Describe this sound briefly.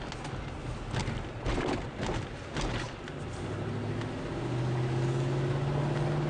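A car driving, heard from inside the cabin: steady engine hum and tyre noise on the road.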